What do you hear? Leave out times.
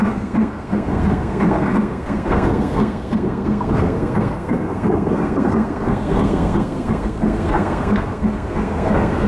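BR Standard Class 9F 2-10-0 steam locomotive rolling slowly past at close range, its wheels and motion making a run of rhythmic clicks and clanks over a steady rumble.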